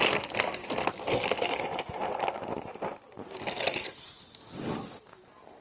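Crinkling and rustling of cracker packaging being handled as a cracker is taken out, dense for about four seconds and then dying away.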